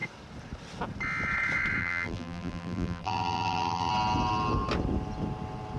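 Broadcast emergency alert tones from a radio: two one-second bursts of warbling data tones a second apart, then, about two and a half seconds in, a loud, steady, shrill alert tone. This is the coded header and attention signal that open an Emergency Alert System or weather-radio warning.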